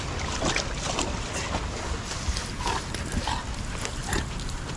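A dog giving a few short whines, with splashing water and scattered clicks around it.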